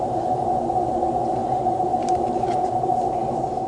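A steady low drone of several held tones from the soundtrack of a video artwork, with a couple of faint clicks about two and a half seconds in.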